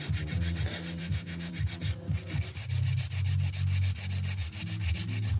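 Hand nail file rubbing in quick back-and-forth strokes, several a second, across the edge of a glitter acrylic nail to shape it. The strokes pause briefly near the end.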